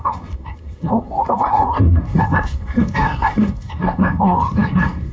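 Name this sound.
chicken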